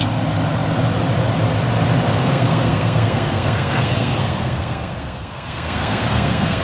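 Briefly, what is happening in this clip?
2006 Toyota Sequoia's 4.7-litre V8 working under load as the SUV climbs a pitted sand hill on traction recovery boards without a run-up. The engine note swells in two long pushes with a short dip between them.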